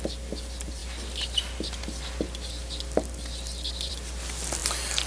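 Dry-erase marker squeaking and tapping on a whiteboard as words are written, in short irregular strokes over a steady low hum.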